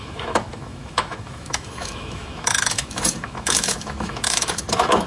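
Socket wrench ratchet clicking on a 10 mm bracket bolt: a few single clicks, then short runs of quick clicks from about halfway through.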